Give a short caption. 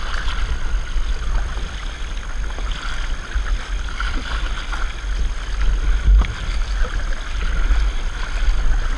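Water splashing and rushing along the plastic hull of a kayak being paddled on a fast river, with paddle blades dipping, over a steady low rumble on the microphone.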